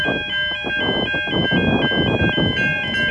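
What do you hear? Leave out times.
93 class diesel locomotive approaching a level crossing at speed, with the crossing's warning bells ringing steadily throughout over the rumble of the train.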